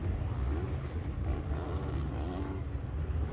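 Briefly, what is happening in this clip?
Motocross bikes racing on a dirt track, their engines rising and falling in pitch as the riders accelerate and back off.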